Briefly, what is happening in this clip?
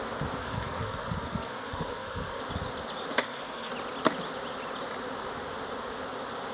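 Swarm of bees buzzing in a steady, even hum.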